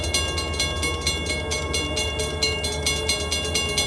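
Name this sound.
crossing bell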